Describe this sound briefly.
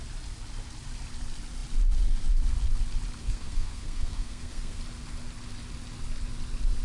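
Wind buffeting the microphone in uneven deep rumbles that swell and fade, over a steady hiss.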